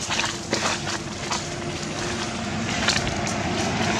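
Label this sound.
dry leaves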